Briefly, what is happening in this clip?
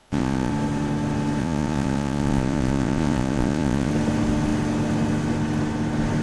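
A small boat's outboard motor running steadily under way, a droning engine note over a rush of wind and water.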